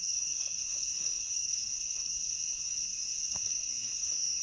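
A steady, high-pitched chorus of forest insects drones without a break. Faint, scattered scrapes come from a knife trimming soil off a mushroom stem.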